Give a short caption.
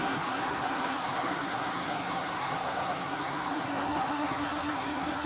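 1984 Honda Gold Wing GL1200's flat-four engine idling steadily, just after being started.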